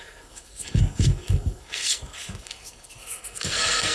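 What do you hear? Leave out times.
DeWalt 18V cordless drill-driver driving screws into an oak board in two runs.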